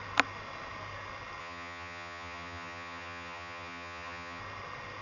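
Steady hiss of quiet room tone, with a single sharp click about half a second in.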